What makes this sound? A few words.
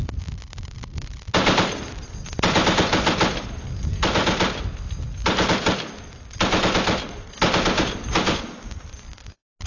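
machine gun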